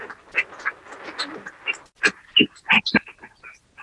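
Scattered faint clicks and knocks at a lectern microphone, a few sharper ones about two to three seconds in, as people move and handle things around the lectern.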